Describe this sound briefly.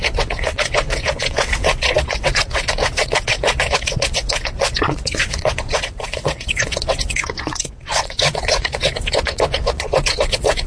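Close-miked chewing of raw fish slices.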